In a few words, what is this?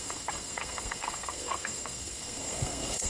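fuel pressure regulator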